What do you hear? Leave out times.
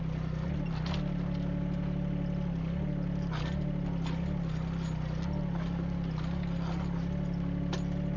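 Nante NT12 mini excavator's engine running under hydraulic load, its pitch dipping and recovering over and over as the ripper tooth is worked through rooty ground.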